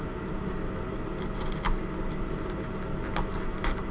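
Black tape being peeled up by hand from a flight controller board and its wires, giving a few short crackles and rips over a steady low hum.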